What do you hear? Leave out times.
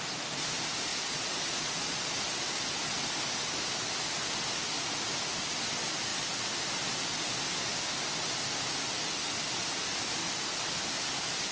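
Waterfall pouring down close at hand, heard from right inside the falling water: a loud, steady, unbroken rush.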